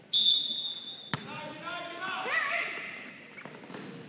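Referee's whistle blown once, a loud shrill blast of about a second, followed by a single sharp thud, then voices of players and spectators in the gym.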